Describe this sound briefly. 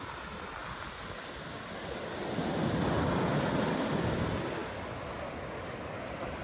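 Ocean surf breaking and washing up a sandy beach.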